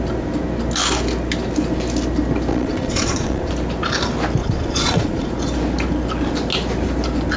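A person biting into and chewing a deep-fried potato chip: scattered short crunches with mouth sounds, the loudest crunch about a second in.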